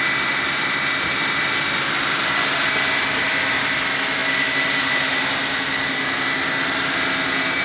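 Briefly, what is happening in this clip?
Loud, steady engine noise with a constant high-pitched whine over a dense rushing noise, from engines running on an airport apron.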